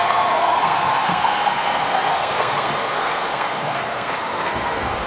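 Audience applauding, faint and steady.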